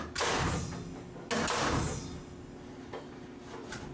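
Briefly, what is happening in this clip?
Pneumatic framing nailer driving nails overhead into a 2x4 frame against the floor joists. Each shot is a sharp bang with a short hiss of air after it, and the shots come in several clusters.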